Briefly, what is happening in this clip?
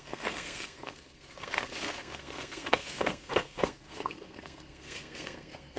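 Sand poured from a plastic sack into a plastic pot: a grainy hiss with crinkling of the sack and sharp crackles, in uneven bursts.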